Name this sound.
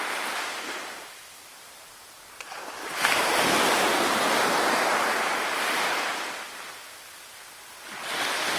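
surf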